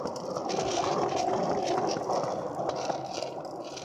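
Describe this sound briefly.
Skateboard wheels rolling over pavement.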